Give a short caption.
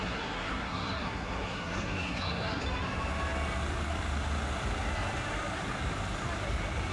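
Steady low rumble of heavy construction machinery engines running, with voices in the background.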